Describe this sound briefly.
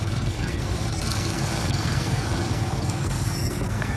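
A steady low motor hum that runs on unchanged.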